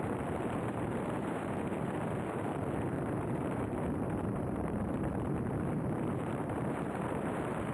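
Wind blowing across the microphone: a loud, steady rumbling rush with no distinct engine note.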